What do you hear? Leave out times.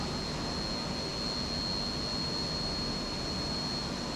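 Singapore MRT train standing at a platform with its doors open: a steady hum from the stationary train's equipment, with a thin, steady high-pitched whine over it.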